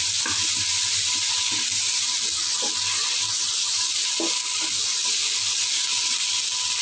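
Sliced onions and green chillies sizzling steadily in mustard oil in a nonstick kadhai while a wooden spatula stirs and scrapes them around, with a few light knocks of the spatula on the pan. A faint steady high tone runs under the sizzle.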